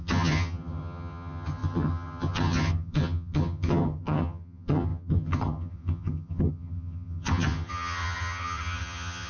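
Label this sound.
floorboards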